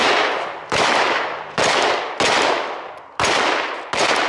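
Aeonic Arms Alpha Comp steel-frame pistol fired in an unhurried string: seven shots at an uneven pace, about half a second to a second apart. Each report trails off in an echo that has almost died before the next shot.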